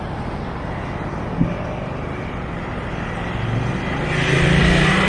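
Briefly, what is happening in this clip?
Steady road-traffic hum.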